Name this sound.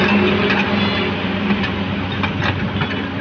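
hydraulic breaker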